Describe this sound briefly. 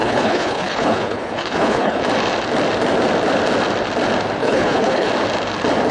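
Aerial fireworks bursting overhead in a dense, unbroken stream of crackling pops, loud and steady throughout.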